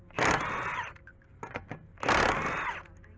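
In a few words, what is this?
impact wrench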